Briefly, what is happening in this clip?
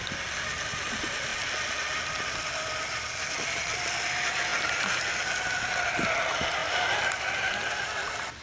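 Electric motor and gears of a scale RC4WD Trail Finder 2 crawler truck whining as it drives along a dirt trail, the pitch rising and falling with the throttle.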